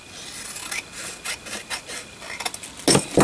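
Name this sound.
paper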